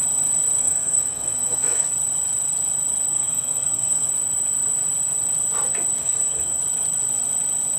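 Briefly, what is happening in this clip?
Wood lathe with a steady high-pitched whine.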